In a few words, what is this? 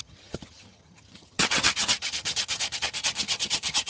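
shoe brush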